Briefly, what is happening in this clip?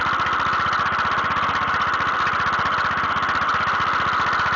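Bolens lawn tractor engine running steadily, with a constant high hum over it.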